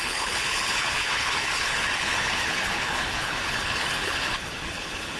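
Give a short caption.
River water rushing over a riffle and small rapid, heard from the bow of an inflatable kayak as a steady wash of noise.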